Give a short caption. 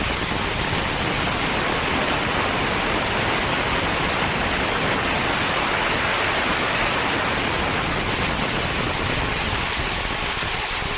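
Film slitting and rewinding machine running: a steady rushing hiss of clear plastic film winding onto the rewind rolls.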